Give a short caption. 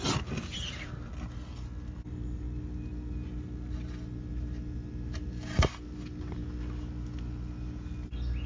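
Metal shovel digging in loose sandy soil: scattered scrapes and crunches of the blade going into the dirt.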